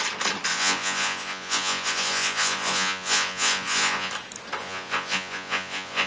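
Socket ratchet clicking rapidly, about five clicks a second, as it backs out a motorcycle foot-peg bolt; the clicks grow fainter and sparser near the end.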